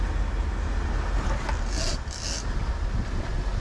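Sportfishing boat's engines running under load, with white water rushing at the stern as the boat backs down on a hooked fish, and wind buffeting the microphone. Two short hisses come about two seconds in.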